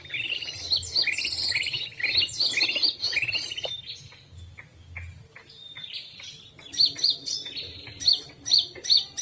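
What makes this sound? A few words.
birds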